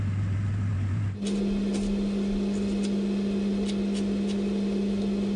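A kitchen knife slicing onion on a plastic cutting board, tapping the board several times at uneven intervals. Under the taps is a loud, steady appliance-like hum, which jumps to a higher pitch about one and a half seconds in.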